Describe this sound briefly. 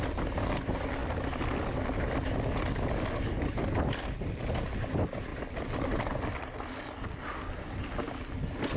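Mountain bike descending rocky dirt singletrack: wind rushing over the camera microphone mixed with the tyres rolling over dirt and rock, and frequent knocks and rattles from the bike as it hits rocks.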